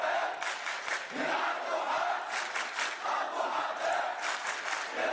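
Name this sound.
crowd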